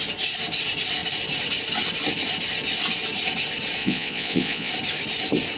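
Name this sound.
sanding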